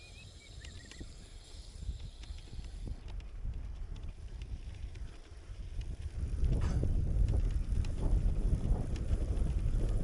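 Wind noise on the microphone and rolling road rumble while riding a bicycle, with a short rising chirp near the start. About two-thirds of the way through, the rumble becomes much louder and rougher.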